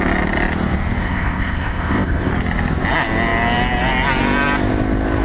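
Dirt bike engine running along a dirt trail, recorded by a GoPro on the riding bike, with the pitch climbing as the throttle is opened about three seconds in.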